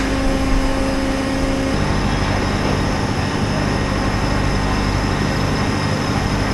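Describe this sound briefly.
Steady drone of running machinery, several pitches held at once, with a few scattered knocks.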